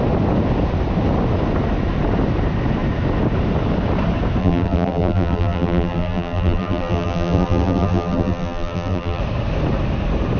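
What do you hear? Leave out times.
ÖBB 4024 Talent electric train running along the track while slowing from about 90 to 70 km/h: a steady rumble of wheels on rail mixed with wind noise on the microphone.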